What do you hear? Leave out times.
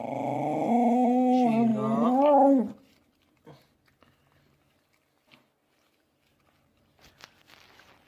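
Shiba Inu growling while eating from a shared food tray, a warning typical of food guarding.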